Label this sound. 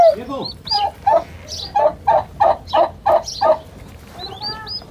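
poultry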